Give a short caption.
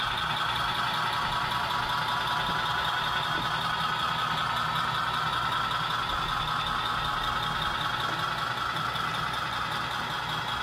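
Model diesel locomotive, a Kansas City Southern ES44, running with its train of covered hoppers: a steady engine-like running sound.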